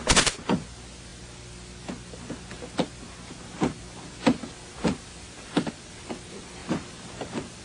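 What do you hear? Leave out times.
Irregular thumps and knocks of suitcases being bumped, shoved and dropped against each other and the floor.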